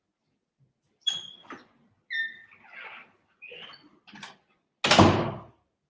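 Several short squeaks and clicks, some with a ringing pitch, then a louder noisy burst of under a second near the end. These are sounds of unseen movement about the room, such as a door.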